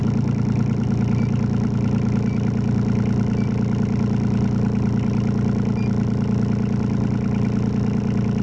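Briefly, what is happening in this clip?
Caterpillar 302.7D CR mini excavator's Yanmar diesel engine idling steadily just after a cold start.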